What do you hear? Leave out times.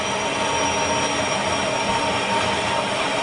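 Horizontal metal-cutting band saw running steadily as it cuts through 1/2-inch round steel bar, with a faint thin high whine over the blade noise.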